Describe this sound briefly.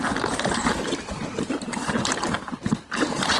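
Horse eating feed pellets from a black feed tub: steady crunching and chewing, with pellets rattling and scraping as his muzzle works through them.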